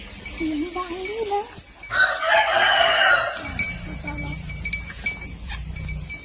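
A rooster crowing faintly, once about two seconds in, with a low hum for a few seconds after it.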